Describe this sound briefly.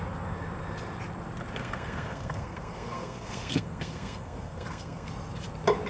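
A few isolated light knocks and clicks of metal parts and tools being handled at the strut-to-knuckle bolts.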